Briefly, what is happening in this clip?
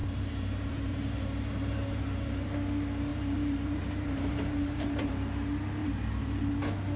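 Diesel engine of a Volvo EC210 crawler excavator running steadily under load as it digs, with a steady hydraulic-sounding tone over the engine drone.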